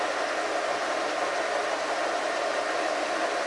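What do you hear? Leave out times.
Horizontal boring mill taking a cut in a welded connecting-rod bore with a brazed carbide boring bar: a loud, steady machining noise with a strong mid-pitched hum.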